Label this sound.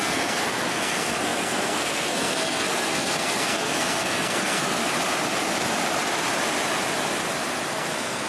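ocean surf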